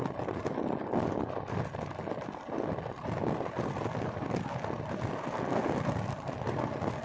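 Road and wind noise from a vehicle driving along a highway, with wind gusting on the microphone.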